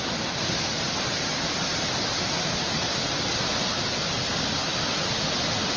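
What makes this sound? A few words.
floodwater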